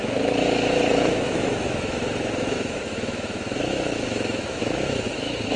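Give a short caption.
KTM 530 dirt bike's single-cylinder four-stroke engine, revving up and down as it rides through mud and water.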